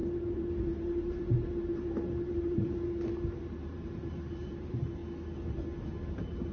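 Steady electrical hum inside a Solaris Trollino 18 trolleybus standing at a stop, one constant tone over a low rumble, with a few brief knocks. The hum eases a little about halfway through.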